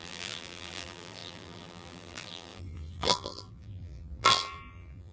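Leaves of bean plants rustling as beans are picked, then a stainless steel mixing bowl clanging twice, about three and four seconds in, each stroke ringing briefly.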